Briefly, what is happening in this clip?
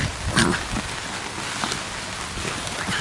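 Labrador Retriever puppies playing and tussling over a toy.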